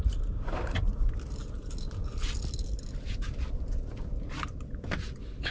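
Irregular taps, scrapes and small metallic clinks as a freshly landed queenfish flaps on a small boat's deck and is handled and unhooked, over a steady low rumble.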